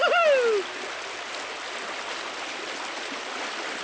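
Shallow river rushing over stones, a steady hiss of running water. In the first second a man gives a short whooping cry, a few quick notes each falling in pitch.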